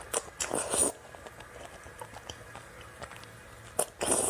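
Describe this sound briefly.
Close-miked eating of noodles: wet chewing and sharp mouth clicks throughout.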